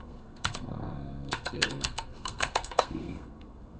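Typing on a computer keyboard: short runs of quick keystrokes with pauses between them, thinning out near the end.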